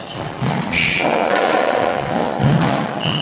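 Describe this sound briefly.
Racketball rally on a squash court.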